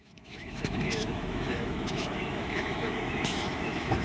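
Steady low rumble of an idling car, heard from inside the car, with a few faint knocks as the phone is handled.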